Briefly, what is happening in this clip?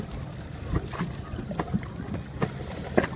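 Boat on a river.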